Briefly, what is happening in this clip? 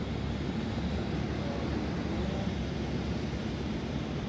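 Cessna 172's engine and propeller running with wind rush past the airframe, heard from inside the cabin as a loud, steady drone on the landing approach.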